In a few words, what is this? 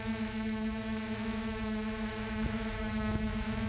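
RC helicopter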